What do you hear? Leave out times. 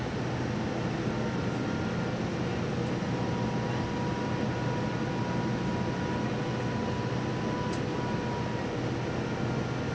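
Cabin noise of a Boeing 787-9 on approach, heard from a window seat beside the engine: a steady drone of engine and airflow with a low hum and faint, steady whining tones that come and go.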